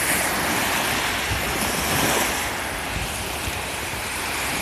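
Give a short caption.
Small waves breaking and washing up on the shore.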